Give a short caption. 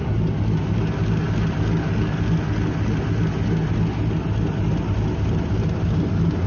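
V8 airboat engine and propeller running steadily with a low, even drone.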